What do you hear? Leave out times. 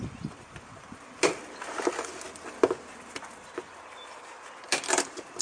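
Cardboard shipping box being opened by hand: its plastic strap cut, flaps pulled open and loose foam packing peanuts rustled, in irregular crackles, scrapes and knocks.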